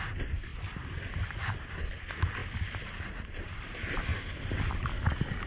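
Ocean surf sloshing and rushing around a GoPro at water level, with a steady low rumble of water and wind on the microphone. A hiss of breaking whitewater swells about four seconds in and again near the end as a wave breaks right beside the camera.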